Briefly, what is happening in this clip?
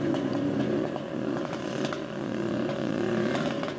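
Firefighting pump engine running steadily at high revs, pumping water through the hose lines to fill the targets in a fire brigade combat drill.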